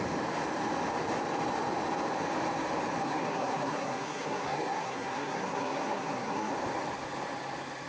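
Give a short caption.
Yamaha YZF600R Thundercat sport bike under way at a steady cruise: its inline-four engine holding an even note under the rush of wind on the microphone.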